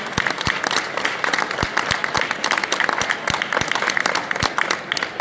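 Audience applauding: many hands clapping in an irregular patter.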